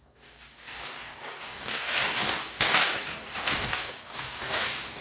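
A large sheet of paper rustling and crackling as it is picked up and spread out on the table, the crackle starting about half a second in and coming in uneven bursts.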